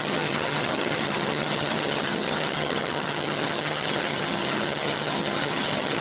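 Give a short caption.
Water of a tall mountain waterfall pouring in several steps down a limestone cliff, a steady rush of falling and splashing water.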